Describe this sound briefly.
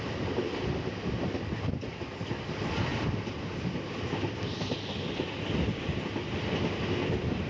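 Passenger train running along the track, heard from an open door of the moving coach: steady rumble of wheels on rails with a rapid run of clicks and knocks from the track.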